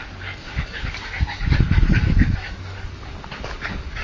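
Jack Russell terrier whimpering and panting in short, rapid bursts, worked up as it hunts for a rat in straw bales.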